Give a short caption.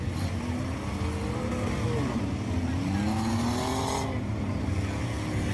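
Engines of a pack of old cars and pickups racing on a dirt oval: a steady low drone of several engines.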